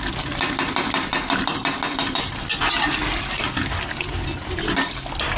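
A metal slotted spoon clicking and scraping against a steel pot as soft tomatoes are mashed into the simmering chicken karahi. A quick run of sharp clicks comes in the first couple of seconds, then sparser knocks, over a soft sizzle.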